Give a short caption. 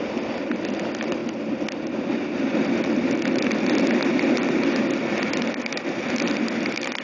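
Driving rain and hurricane-force wind beating against a car, heard from inside. The noise swells with the gusts, and raindrops tick sharply on the glass.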